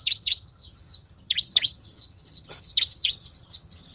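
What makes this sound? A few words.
prinia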